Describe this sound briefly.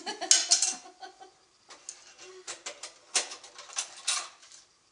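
Things being handled on a tabletop: a scattering of light, irregular clicks, taps and clinks.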